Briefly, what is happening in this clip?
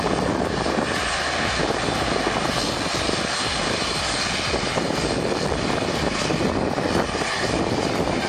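ATR 72-600 turboprop's two Pratt & Whitney PW127M engines and propellers running as the airliner taxis and turns on the runway.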